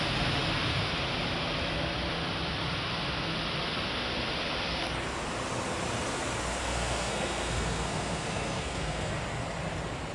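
Boeing 737-900ER's CFM56 jet engines running as the airliner rolls along the runway: a steady rushing roar.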